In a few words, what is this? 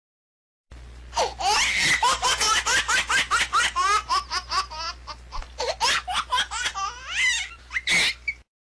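laughter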